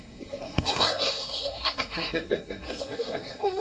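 Young children's voices chattering and giggling, high-pitched, with a single short click just under a second in.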